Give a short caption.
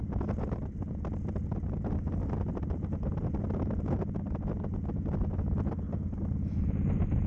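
Cruiser motorcycle engine running steadily at road speed, under heavy wind rush on the microphone.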